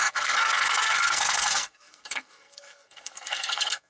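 Handsaw blade rasping against the wooden waste block of a chestnut plate turning on a lathe, parting the plate off; the sawing stops suddenly about two seconds in. Faint rubbing and a light knock follow near the end.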